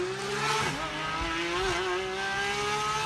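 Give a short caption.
Porsche 991 GT3's flat-six with an Fi Exhaust system accelerating hard, heard from inside the cabin.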